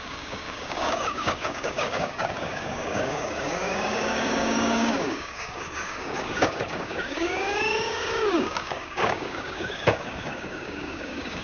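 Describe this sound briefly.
Radio-controlled cars' motors whining as they drive over snow, the pitch rising and falling with the throttle in several sweeps. There are a few sharp knocks.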